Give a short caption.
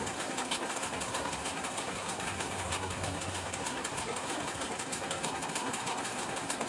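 High-speed office photocopier running a copy job, with a steady mechanical whir.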